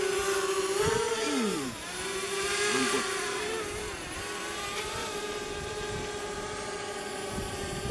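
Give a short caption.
Camera drone's propellers giving a steady, high buzzing whine.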